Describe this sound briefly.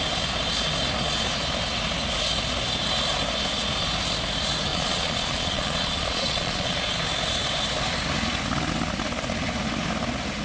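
Airbus H135 (EC135) twin-turbine helicopter running on the ground with its rotors turning: a steady loud rotor and turbine noise with a high whine.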